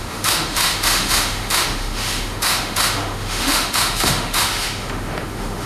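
Scattered hand clapping from a small group, about three claps a second, stopping about four and a half seconds in, over a steady low room hum.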